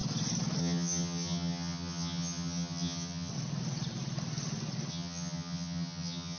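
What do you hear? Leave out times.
A steady low motor hum under a high hiss, with faint short chirps repeating over it.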